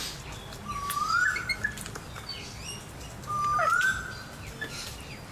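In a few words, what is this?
lorikeet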